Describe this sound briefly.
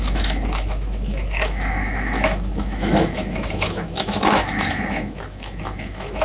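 Pet rats gnawing and crunching on dry, crunchy treats such as toasted bread, a run of irregular small crunches and nibbles, with rustling of the wood-shaving bedding.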